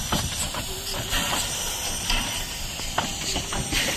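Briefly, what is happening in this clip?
Narrow-gauge steam locomotive passing slowly at close range, hissing steam.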